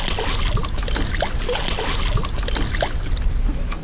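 Water splashing and sloshing at a small boat, with irregular knocks and clicks over a low rumble; it cuts off abruptly near the end.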